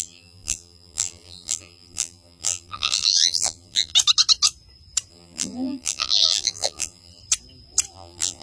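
Baby monkey crying out in short, high-pitched wavering squeals, twice a few seconds apart, over a steady ticking about twice a second.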